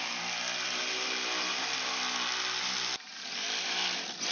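Handheld power shear cutting sheet steel: a steady motor whine with a cutting hiss. It stops briefly about three seconds in, then runs again.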